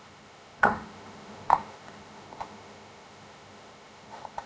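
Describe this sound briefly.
Lab equipment being handled.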